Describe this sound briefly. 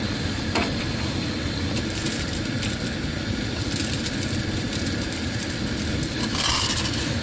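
Camp cookware being handled on a tailgate: water poured from a plastic bottle into a metal pot, with scattered clinks and knocks of metal gear and the clicks of a torch lighter.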